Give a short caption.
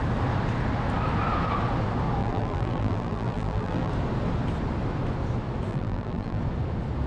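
Steady low rumble of vehicle noise, with faint clicks throughout.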